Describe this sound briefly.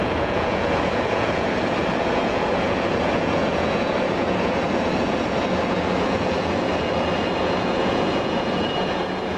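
An intermodal container freight train passes.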